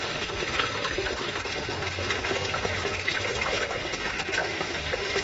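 Water trickling steadily into a small backyard fish pond, splashing at the surface.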